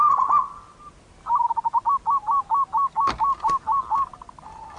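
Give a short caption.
Zebra dove (perkutut) cooing: loud accented coos alternating with long rolling runs of rapid staccato coo notes, repeated several times.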